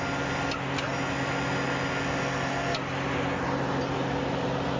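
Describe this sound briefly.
Diesel engine of a Foretravel motorhome idling steadily behind its rear grille, with a few sharp metal clicks and clanks from hitch pins, clips and safety chain being fitted.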